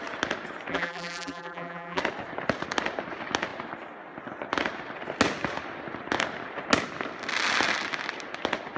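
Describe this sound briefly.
Fireworks going off continuously.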